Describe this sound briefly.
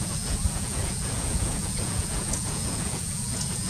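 Outdoor pond ambience.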